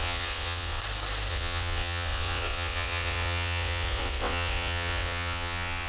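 Chicken breast sizzling in oil in a nonstick frying pan, a steady hiss that slowly grows fainter, with a couple of light clicks.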